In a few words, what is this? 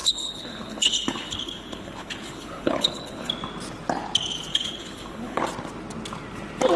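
tennis ball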